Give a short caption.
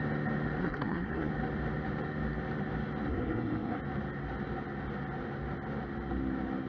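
Lexmoto Milano scooter engine running at a steady cruise under way, with wind and road noise on a handlebar-mounted camera. The engine pitch shifts slightly a couple of times.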